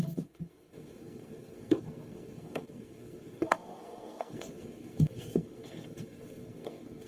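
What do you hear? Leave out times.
Cordless drill driving screws into pine framing in short bursts.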